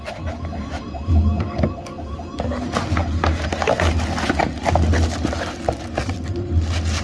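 Tissue paper crinkling and cardboard packaging rustling as a doorbell camera is unpacked by hand, busiest in the middle. Under it, background television audio has a low beat pulsing about once a second.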